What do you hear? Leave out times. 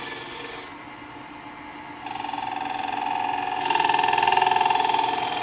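A turning tool cutting the inside wall of a wet, green-wood bowl spinning on a lathe.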